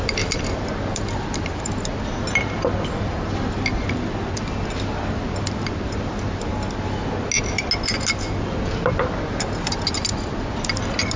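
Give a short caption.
Chopsticks and spoons clicking and clinking against porcelain bowls and plates while eating, in scattered light taps with a brief ringing, over a steady low hum.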